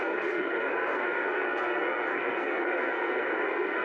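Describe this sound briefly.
Bearcat CB radio's speaker hissing with loud, steady static between transmissions.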